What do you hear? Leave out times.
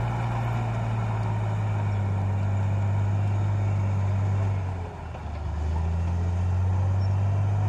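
Heavy diesel engine of earthmoving machinery working under load.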